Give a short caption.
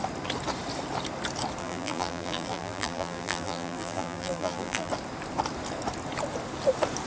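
Close-up eating sounds of steamed swimming crab: chewing, biting and crunching on shell, with scattered sharp clicks.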